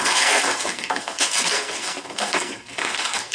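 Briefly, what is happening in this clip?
Sparkly gray wrapping paper being torn off a small cardboard gift box by hand: fairly faint, irregular ripping and crinkling, with a few louder tears along the way.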